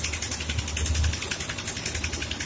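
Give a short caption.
A 500 mm horizontal boring rig running under a road, its rotating cutter head grinding through the soil at the pit wall, with a fast mechanical rattle over a low engine-like rumble.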